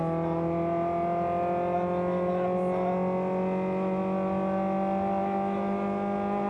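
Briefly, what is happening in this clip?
Fiat Seicento rally car's engine heard from inside the cabin under load, its revs climbing steadily in a long pull.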